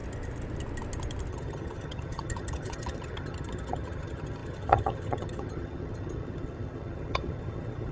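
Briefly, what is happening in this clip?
Whisk beating a mustard vinaigrette in a bowl: a rapid run of fine clicks of the wires against the bowl.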